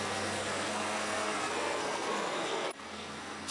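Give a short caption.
CNG-powered CCC LET2 garbage truck with a Heil Rapid Rail automated side-loader body, its engine running as it creeps along and pulls up to the curb, pitch rising and falling with the throttle.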